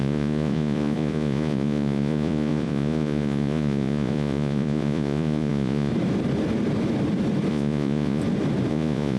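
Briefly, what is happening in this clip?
Steady cabin noise inside an Embraer E170 climbing after takeoff: an even, low drone of its wing-mounted GE CF34-8E turbofan engines mixed with rushing airflow.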